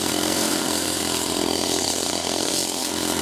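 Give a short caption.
Two-stroke backpack brush cutter running at working speed, its 40 cm metal blade cutting grass. The engine note rises and dips slightly as it works.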